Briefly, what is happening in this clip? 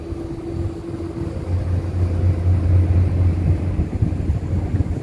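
Low, uneven rumble of wind buffeting the microphone, with a faint steady hum underneath.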